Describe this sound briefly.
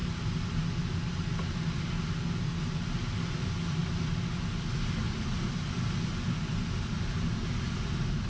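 Steady rush of air over an LS-4 glider's canopy and fuselage, heard inside the cockpit as a low, even rumble with a hiss above it.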